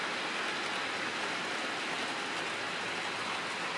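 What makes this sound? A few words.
model train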